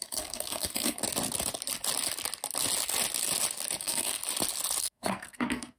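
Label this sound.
packaging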